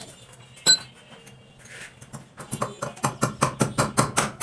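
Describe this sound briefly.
Light hammer taps on the fittings of a plastic bathroom door frame as it is fixed into the doorway.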